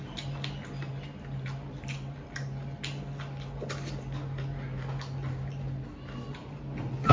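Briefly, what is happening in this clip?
Close-up eating sounds of a person chewing crunchy raw vegetable strips, with many small crisp mouth clicks, over a steady low hum.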